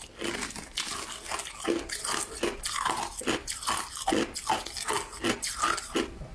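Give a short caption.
A person chewing and biting crushed ice.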